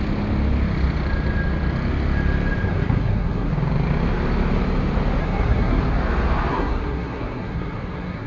Taoyuan - Checkout
in the Convenience stores, Sony PCM D50 + Soundman OKM II